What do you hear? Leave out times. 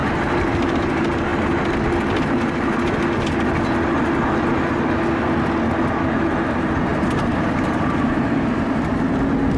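Helicopter running with a steady drone and a constant hum.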